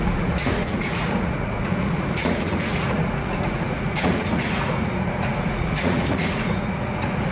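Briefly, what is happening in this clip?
Automatic vertical pouch packing machine running.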